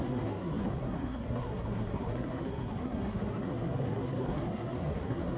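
Helicopter with coaxial twin rotors hovering low over a ship's bow, its rotor and engine noise loud and steady.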